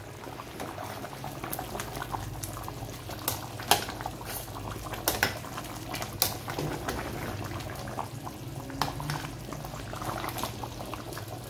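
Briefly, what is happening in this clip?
Beef and potato curry boiling in a steel pot, the thick gravy bubbling steadily, with occasional sharp pops and clicks.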